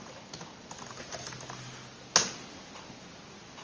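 Computer keyboard typing: a quick run of soft key clicks, then one louder click a little past halfway.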